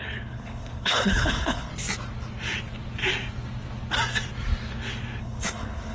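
Heavy pickup truck's engine running as a low steady hum. Short breathy huffs from a person recur about once a second, with a louder voice-like outburst about a second in.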